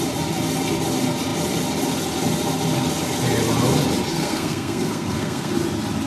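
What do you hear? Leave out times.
Commercial flush-valve toilet flushing: a loud, steady rush and hiss of water.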